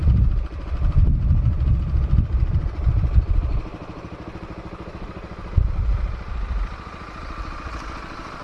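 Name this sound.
ATV engine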